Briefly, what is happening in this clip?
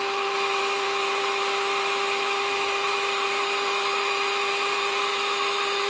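Small stainless-steel electric herb grinder running at a steady pitch, its blades milling dried nettle leaves toward a powder.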